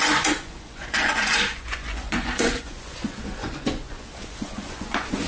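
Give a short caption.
Scattered knocks and clunks of metal-cased hi-fi components being handled: a Kenwood KX-520 cassette deck is lifted off the amplifier and a Hitachi D-850 cassette deck is set down in its place.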